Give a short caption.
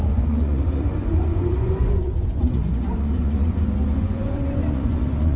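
Preserved Ailsa double-decker bus's engine and drivetrain heard from inside the saloon as the bus pulls away and accelerates.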